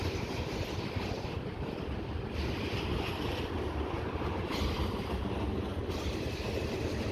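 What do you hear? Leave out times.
CN freight train passing close by: a steady rolling noise of wheels on the rails as tank cars and lumber-loaded flatcars go past.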